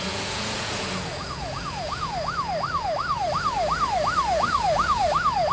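Police siren in a fast yelp, its pitch sweeping up and down about three times a second. It comes in about a second in and grows louder.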